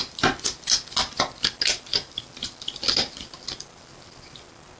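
A tarot deck being shuffled by hand: a quick, even run of sharp card snaps, about four a second, that stops a little before four seconds in.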